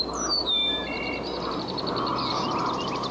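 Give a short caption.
Songbirds singing in a dawn chorus over a faint steady hiss.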